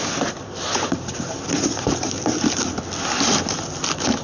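Bubble wrap and cardboard box flaps being handled as packing is pulled out: irregular crinkling and rustling with scattered soft knocks and clicks.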